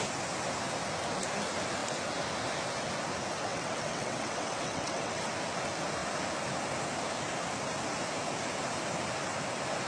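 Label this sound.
river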